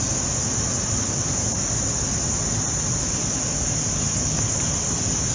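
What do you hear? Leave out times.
Steady insect chorus of crickets or similar insects, loud and high-pitched, with a faint pulsing.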